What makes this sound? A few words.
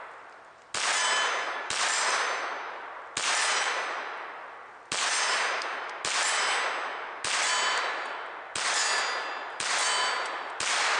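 pistol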